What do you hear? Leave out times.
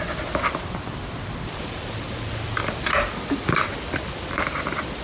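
Scattered clicks, taps and knocks from a handheld Crop-A-Dile hole punch and other craft tools on a cutting mat.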